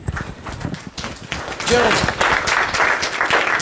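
Scattered hand-clapping from a small audience, quick irregular claps that swell about a second in, with a man's voice over them.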